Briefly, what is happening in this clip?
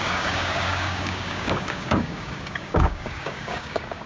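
Steady hiss of heavy rain, with the knocks and thumps of a Toyota pickup's doors being opened and shut as people climb in.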